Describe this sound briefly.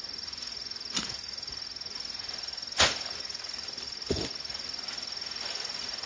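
Insects chirring in one steady high note, over scattered sharp snaps and rustles of twigs, vines and brush being cut and pulled away by hand.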